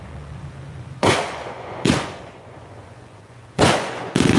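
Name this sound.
firework cake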